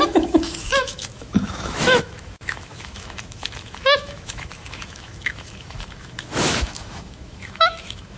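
Young capuchin monkey giving about six short, high squeaky chirps while it chews crackers and egg, with soft crunching and smacking between the calls.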